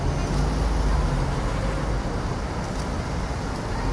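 Freight train of grey tank wagons rolling past on the main line, a steady low rumble of wheels on the rails.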